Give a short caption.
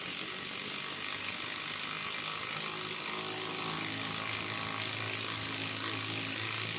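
Catpower 4226 cordless impact wrench hammering a lag screw into a soft wood log.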